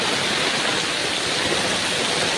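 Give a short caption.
Heavy rain pouring steadily onto a flooded paved lane, splashing on standing water.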